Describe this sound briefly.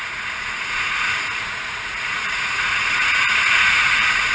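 Motor scooter being ridden, its engine and the rush of wind and road noise swelling and easing as its speed changes.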